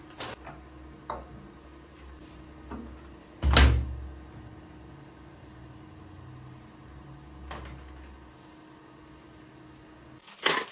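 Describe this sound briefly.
Laundry being handled at a front-loading washing machine over a steady low hum.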